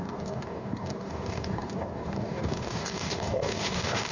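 A person eating bread close to the microphone: soft biting and chewing with small clicks and a light crinkle of its paper wrapper, over a steady low hum.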